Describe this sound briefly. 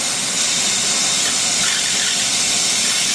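Milling machine spindle turning a 2/0 HSS taper pin reamer into 4140 steel.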